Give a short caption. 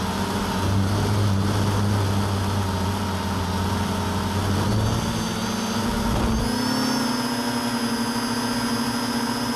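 A DJI F450-clone quadcopter's four 1100 kV brushless motors and 9x5 carbon propellers run with a steady pitched hum.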